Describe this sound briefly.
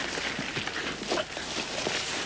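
Dry reeds rustling and crackling as something pushes through them, with scattered sharp snaps.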